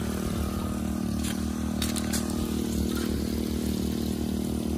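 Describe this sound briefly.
Small engine running steadily, with water pouring and trickling through a highbanker sluice box over its riffle mats.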